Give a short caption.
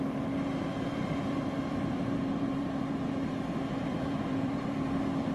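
Diesel engine of a 2007 Peterbilt 340 crane truck running steadily.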